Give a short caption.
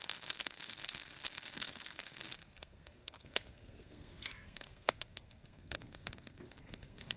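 Wood campfire burning.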